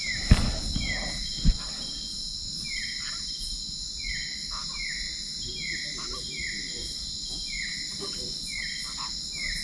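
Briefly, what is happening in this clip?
Night-time insect chorus: a steady high buzzing.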